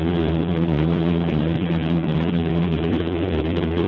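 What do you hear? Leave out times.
Cessna 172P's four-cylinder Lycoming engine and propeller running steadily in flight, heard inside the cabin as an even, unchanging drone.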